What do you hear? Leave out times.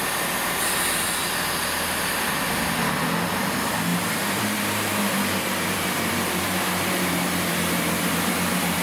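A train running at a station.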